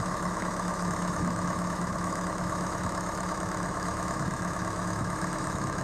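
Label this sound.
diesel engine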